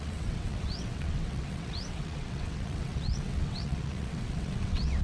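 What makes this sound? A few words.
bird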